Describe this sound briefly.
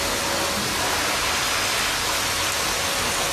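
Water running steadily from a bath tap, splashing over a soapy African grey parrot and the hands rinsing it in a tub.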